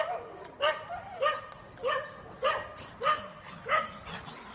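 Small dog barking repeatedly: about seven barks at an even pace, a little under two a second, stopping near the end.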